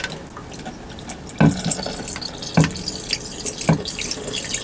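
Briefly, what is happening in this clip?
RV antifreeze poured from a plastic measuring cup into a stainless sink drain and a shower drain, trickling and splashing.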